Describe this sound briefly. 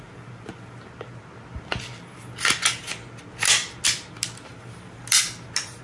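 Glock 17 Gen 5 being reassembled: sharp, irregular clicks of the polymer frame and steel slide as the slide is fitted back on and worked.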